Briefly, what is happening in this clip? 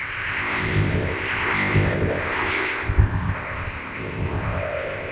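Abarth 500e electric cars driving past, their external sound generator playing an artificial petrol-engine note over tyre noise.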